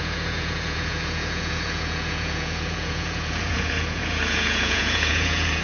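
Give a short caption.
Diesel engine of a wheeled forest harvester running steadily.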